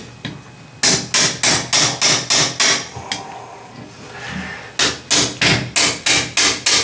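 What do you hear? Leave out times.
Hammer beating a spanner flange up under a broken cast-iron toilet flange.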